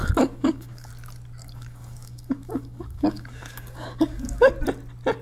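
Close-up eating sounds: borscht taken from a spoon, chewing and many small wet mouth clicks, with a short noisy burst right at the start and a steady low hum underneath.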